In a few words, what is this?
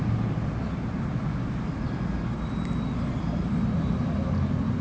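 ambient noise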